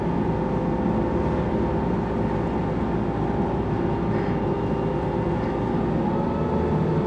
The Oostende harbor is quite big. In aim to help the pedestrian to go on the other side of the city, called Vismijn (literally it means the fish mine), there's a shuttle boat. Recording of the boat on a winter foggy morning, crossing the harbor.
Oostende, Belgium